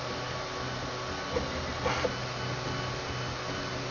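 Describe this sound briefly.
Flsun i3 3D printer running mid-print: a steady mechanical whir and hum from its fans and motors as the hotend moves over the part.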